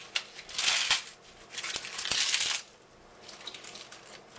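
Collard green leaves being torn apart by hand and stuffed into a blender jar: two crinkling bursts of tearing, about a second in and again near the middle, with a few small clicks.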